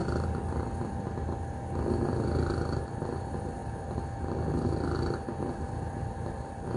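Tabby cat purring, a low steady rumble that swells and eases with its breathing about every two and a half seconds.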